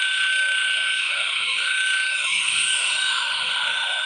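Handheld hair dryer running steadily, a constant motor whine over the rush of blown air.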